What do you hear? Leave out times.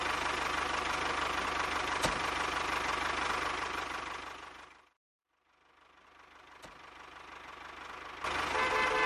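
Tractor engine sound running steadily with a low rumble.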